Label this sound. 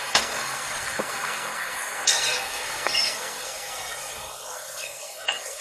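sledgehammer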